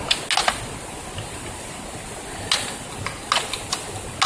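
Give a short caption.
Scattered sharp, light clicks, about ten of them in small clusters over a faint hiss.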